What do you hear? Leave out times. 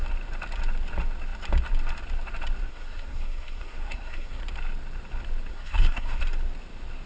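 Mountain bike rolling down a loose, rocky dirt trail: tyres crunching over gravel with frequent knocks and rattles from the bike over rocks, under a heavy, gusty wind rumble on the microphone.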